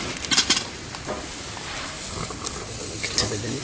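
Burger patties on a charcoal grill: a knock at the start, a few light clicks, then faint steady sizzling.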